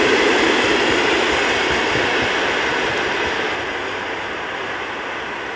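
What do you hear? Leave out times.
Passenger coaches rolling past on the rails with a steady, loud rush of wheel-on-rail noise.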